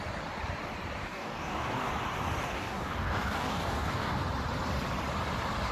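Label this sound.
engine noise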